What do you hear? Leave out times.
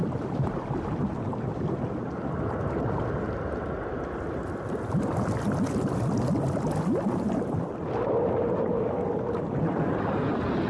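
Shallow seawater sloshing and lapping, with wind on the microphone.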